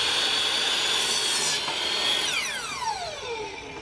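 Electric miter saw crosscutting a wooden 2x4, running with a steady high whine through the cut. About two and a half seconds in the motor is released and winds down with a falling whine.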